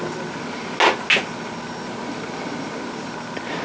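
Two sharp clicks about a third of a second apart, the first louder, over quiet room tone.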